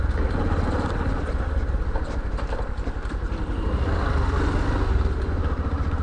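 Bajaj Platina 110 H-Gear motorcycle's single-cylinder four-stroke engine running steadily while riding along a street, heard from the rider's seat.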